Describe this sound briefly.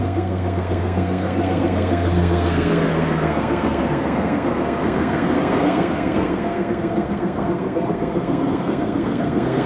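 C12 tank steam locomotive working hard as it pulls a train away, throwing up a heavy exhaust, mixed with the sound of road vehicles.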